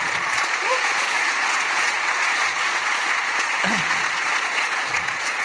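Audience applauding steadily after a talk, with a brief voice rising above the clapping twice.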